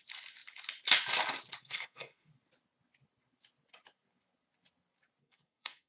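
A hockey card pack's wrapper being torn open and crinkled, loudest between about one and two seconds in. After that come scattered faint clicks and one short crackle as the cards are handled.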